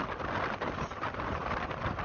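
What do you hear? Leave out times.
Steady road and wind noise of a vehicle travelling at speed on a highway.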